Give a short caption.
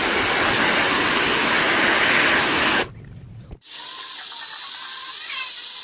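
Handheld electric hair dryer blowing hot air onto a motorcycle headlight assembly to heat its sealant.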